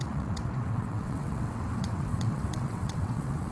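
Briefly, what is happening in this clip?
Gas hissing from a canister-top backpacking stove's opened valve, with about eight sharp clicks of its piezo igniter in small groups as it is pressed without lighting the stove; the striker doesn't work. A steady low rumble of motorway traffic runs underneath.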